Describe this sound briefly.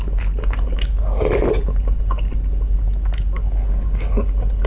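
Close-up mouth sounds of eating: chewing and biting into a soft baked pirozhok and fish soup, with many small wet clicks. There are a few louder moments.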